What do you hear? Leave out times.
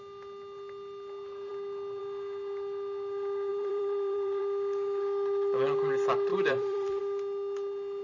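A Philips 14CN4417 CRT television's speaker plays a steady 400 Hz sine-wave test tone picked up from a test transmitter.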